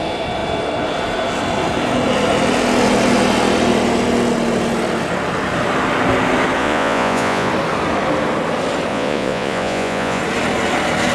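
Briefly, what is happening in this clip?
Twin jet engines of a Super Air Jet Airbus A320-232 (IAE V2500 turbofans) running at taxi power as the airliner rolls toward the runway for takeoff. A steady rumble with a thin whine over it.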